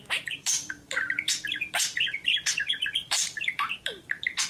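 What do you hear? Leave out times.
Budgerigar chirping.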